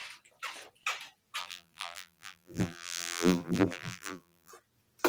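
Large cardboard scooter box being handled: a short rustling scrape with several low knocks about three seconds in, among light taps about two a second.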